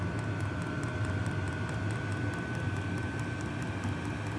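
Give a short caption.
Diesel air heater running steadily.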